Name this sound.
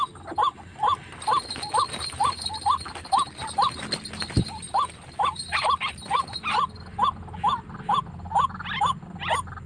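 waterhen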